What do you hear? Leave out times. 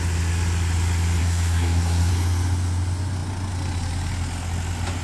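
Komatsu PC200 tracked excavator's diesel engine running steadily.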